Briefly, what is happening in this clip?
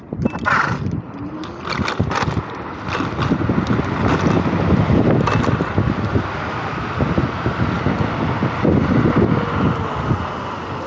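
Wind buffeting the microphone and tyre noise from a Vsett 10+ electric scooter on the move.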